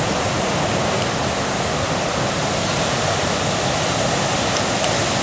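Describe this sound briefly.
Breaking ocean surf, a steady wash of noise with no let-up.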